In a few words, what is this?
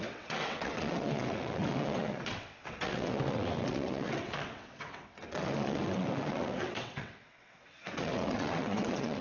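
skateboard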